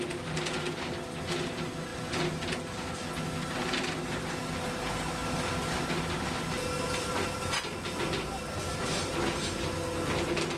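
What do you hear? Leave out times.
Underground coal-mining machinery running: a steady mechanical hum with several held tones under a hiss.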